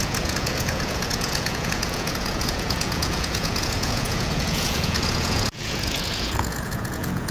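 Steady road traffic noise from vehicles running along a city street, broken by an abrupt cut about five and a half seconds in.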